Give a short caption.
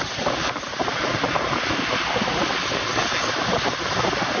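Wind buffeting the microphone, with the wash of surf beneath it. The wind noise rises and falls unevenly and drowns out everything else.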